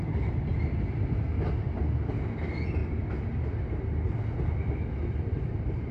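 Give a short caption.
Slow-moving CN intermodal freight train rolling past, its loaded container cars making a steady rumble with a few faint clicks from the wheels.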